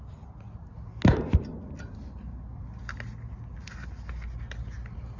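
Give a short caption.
Tools and items being picked up off the top of an outdoor condenser unit: light clicks and handling knocks.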